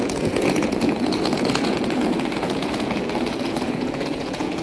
People walking on the street. In front of a Christmas store, two old persons find the statuettes very expensive. A family is walking, a lot of students going back home with their suitcase.